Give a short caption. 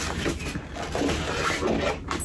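Paper and cardboard packaging being handled, with irregular rustling, light scrapes and soft taps as sheets and a box are moved about.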